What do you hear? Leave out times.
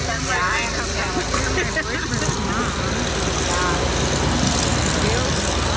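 Farm tractor engine running steadily under load as it pulls a weight-transfer sled at low speed, with people talking over it.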